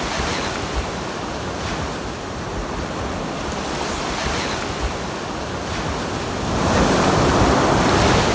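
Small sea waves breaking and washing on the shore, in soft surges every couple of seconds, growing louder about six and a half seconds in. Wind buffets the microphone with low rumbles.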